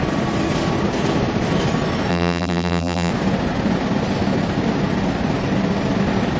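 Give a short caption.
Steady industrial noise with a low hum from arc welding of a steel tank under a column-and-boom welding manipulator on a welding rotator.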